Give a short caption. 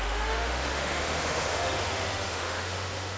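Urban road traffic: a vehicle engine climbing in pitch in steps as it pulls away, over a steady traffic hum.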